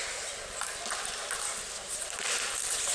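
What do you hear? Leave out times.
A few scattered sharp clicks of a table tennis ball.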